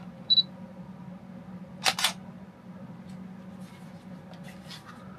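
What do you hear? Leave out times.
Canon EOS 2000D DSLR giving its short high focus-confirmation beep.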